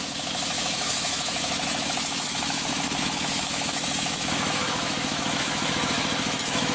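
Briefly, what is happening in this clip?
Engine-driven sawmill circular saw blade running and cutting a teak log: a steady engine drone under the dense hiss of the blade through the wood.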